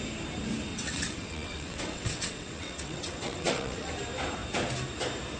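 Steady restaurant background noise with scattered short clinks and clatters of steel tableware.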